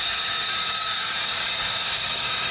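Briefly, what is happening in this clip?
F-35 Lightning II's single F135 turbofan running with a steady high whine as the jet rolls past along the road.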